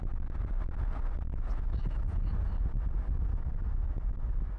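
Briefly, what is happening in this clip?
Road noise from a moving car heard from inside: a loud, steady low rumble of tyres and wind, buffeting the microphone.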